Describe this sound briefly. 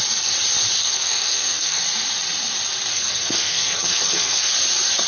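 Chicken and spice paste sizzling in hot oil in an iron kadai, with a metal spatula scraping and clicking against the pan as it is stirred.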